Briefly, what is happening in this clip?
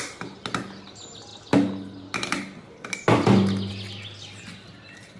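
Metal clinks and knocks of hand tools on a rusty electric water pump's housing and fittings.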